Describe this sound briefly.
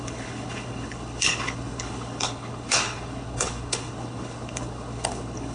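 A metal spoon tapping the shell of a raw egg to crack it: about half a dozen sharp taps, unevenly spaced.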